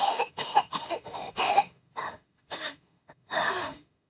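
A person coughing in a fit: about five harsh coughs in quick succession, then a few more spaced-out coughs, with a longer one near the end.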